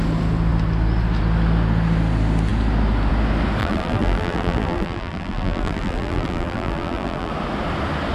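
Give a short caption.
Small waves breaking on a sandy beach, with wind on the microphone.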